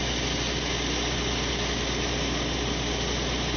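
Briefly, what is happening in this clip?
Steady drone of a Claas combine harvester's engine and machinery running alongside a John Deere tractor as the combine unloads grain through its auger into the trailer.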